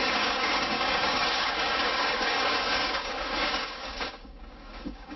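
Crumpled brown kraft packing paper rustling and crackling as it is pulled out of a cardboard box. The rustling dies down about four seconds in, leaving a few short rustles.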